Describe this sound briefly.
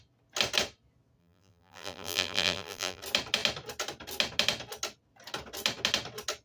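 Electric typewriter being typed on.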